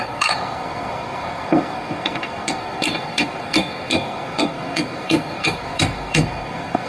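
Hand hammering: a few quick taps near the start, then a steady run of about eleven sharp blows, roughly three a second, each with a brief metallic ring.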